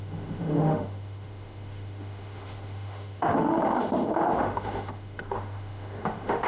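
A spoon scooping flour, scraping and clinking against kitchenware. A louder stretch of scraping and clicks comes about halfway through, then a few sharp knocks near the end. A steady low hum runs underneath.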